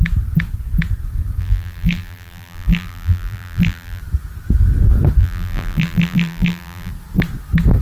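Irregular clicks of typing on a smartphone's on-screen keyboard, single taps with pauses and a quick run of several taps near the end, over a low rumble.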